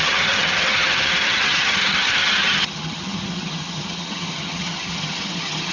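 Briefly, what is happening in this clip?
KATO N-gauge model train (683 series 4000 'Thunderbird') running on layout track: a rolling hiss of wheels on rails that swells as the train nears and fades as it goes.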